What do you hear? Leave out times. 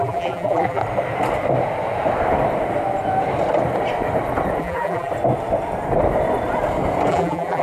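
Spider amusement ride running: the ride car rattles and clanks steadily as it spins, with many sharp knocks scattered through, and voices underneath.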